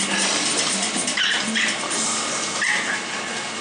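A small puppy gives three short, high-pitched yips, about a second and a half, two seconds and three seconds in. It is heard through a television's speaker.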